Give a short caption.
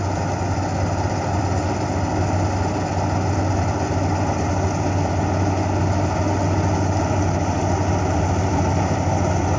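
Kartar 4000 combine harvester running while harvesting: a steady diesel engine drone with a constant low hum, slowly growing louder as the machine comes closer.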